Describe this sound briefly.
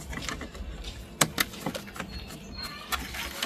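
Hand tools clicking and clinking against metal as screws are worked loose on a compact tractor's side panel, with a few sharper clicks, over a low steady rumble.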